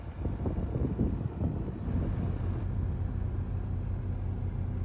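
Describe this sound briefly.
Kubota U55-4 mini excavator's diesel engine running, with repeated clanks and knocks of steel on steel as the machine moves on the steel bed of a flatbed truck.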